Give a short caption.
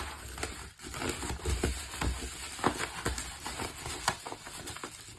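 Crinkly black plastic packaging wrap crinkling and tearing as it is cut and pulled open with a small knife, in irregular crackles with a few louder snaps.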